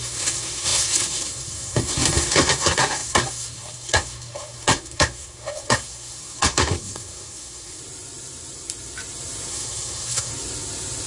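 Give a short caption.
Shiitake and shimeji mushrooms sizzling with minced garlic in a nonstick frying pan, with two spells of a spatula scraping and tapping against the pan as they are stirred.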